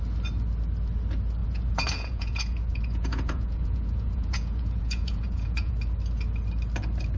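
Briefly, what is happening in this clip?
Scattered metal clinks and knocks of pipe wrenches and black-iron gas fittings as a gas dirt leg is threaded together at a water heater, some ringing briefly, over a steady low rumble.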